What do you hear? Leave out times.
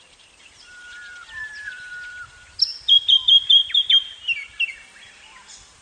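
Jacky Winter singing: three loud phrases, each opening with a short high note and running into a quick string of about a dozen repeated notes. Other birds call faintly between the phrases.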